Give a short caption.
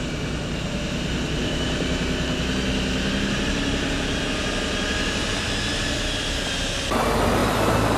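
Diesel engine of a Mercedes-Benz Arocs tipper truck working under load as the truck drives over gravel and uneven off-road ground, heard across several shots that cut abruptly.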